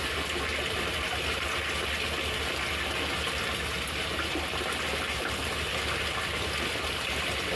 Harber St, Alexandria NSW, Australia - Water Feature in Sydney Park
Sound of the water feature and drain